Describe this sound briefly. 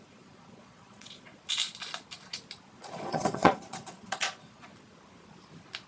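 Dry hamster food mix of seeds and grains rattling and clicking as it is scooped from a glass jar and tipped from a plastic tablespoon into a small plastic bowl.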